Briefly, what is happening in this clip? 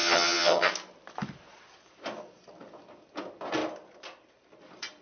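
Cordless drill-driver backing screws out of a furnace's sheet-metal access plate.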